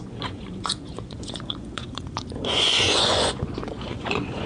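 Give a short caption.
Close-miked eating: a person biting and chewing food.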